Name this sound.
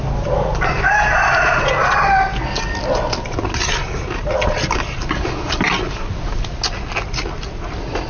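rooster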